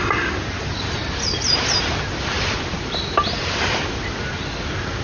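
Sharp knocks of sticks and planks being handled and set in place: two close together at the start and one about three and a half seconds in. Small birds chirp in between over a steady outdoor hiss.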